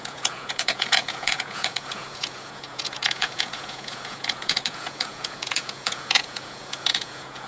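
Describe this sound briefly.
Small screwdriver clicking and scraping on the screws of a Lenovo IdeaPad Flex laptop's plastic bottom case. The clicks come in an irregular run of short clusters.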